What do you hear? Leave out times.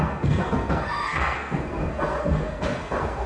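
Running footsteps thumping irregularly on a wooden floor.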